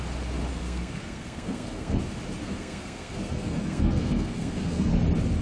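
Thunder-like low rumbling over a steady rain-like hiss, as in a storm ambience laid under title cards. A low steady drone cuts off about half a second in, and the rumble swells again near the end.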